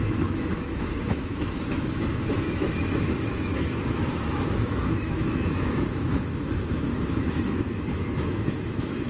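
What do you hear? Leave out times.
Double-stack intermodal container train rolling past close by: a steady rumble of the well cars' steel wheels on the rails, with runs of clickety-clack as the wheels cross rail joints.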